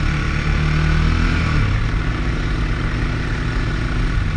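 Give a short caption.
ATV engine running under way, its pitch rising and falling as the throttle opens and closes.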